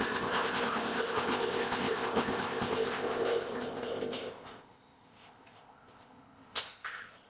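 1923 Briggs & Stratton Model PB single-cylinder, air-cooled engine running with a growly, even beat, then shut off: it slows and dies away about four and a half seconds in. A single sharp knock follows near the end.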